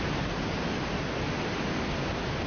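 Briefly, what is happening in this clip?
Mountain stream rushing over rocks and small cascades.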